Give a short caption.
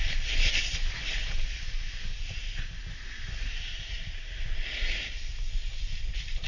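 Snowboard sliding over packed snow.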